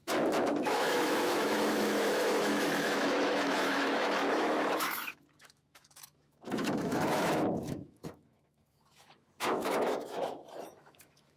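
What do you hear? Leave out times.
Car sheet metal being worked on during hood removal from a car on its side.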